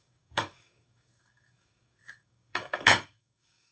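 Handling knocks and clicks: one sharp click about half a second in, then a loud double knock near the end, with quiet between.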